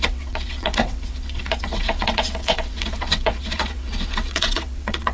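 Hard plastic parts of a Dyson V7 dust bin and cyclone being handled, making irregular light clicks and taps.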